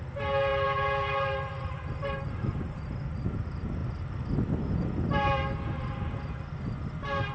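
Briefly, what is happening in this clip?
Multi-chime air horn of a BNSF EMD SD75 diesel locomotive blowing a series of blasts.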